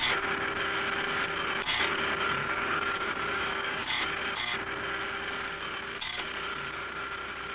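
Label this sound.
plotter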